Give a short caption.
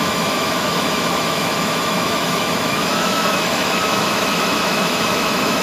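Rack server's cooling fans running with a steady rushing noise and a thin high whine.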